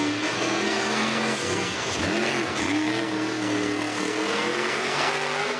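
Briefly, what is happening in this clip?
Hot Wheels monster truck's supercharged V8 engine revving hard, its pitch dropping and swooping back up several times as the throttle is worked.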